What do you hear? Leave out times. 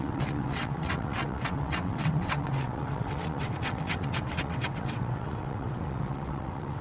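A stick scraping dried salt off a salted squirrel pelt.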